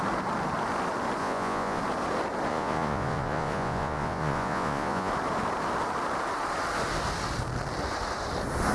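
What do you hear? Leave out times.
Wind buffeting the microphone over the road and driving noise of a moving Citroën DS, a steady rush with no clear engine tone.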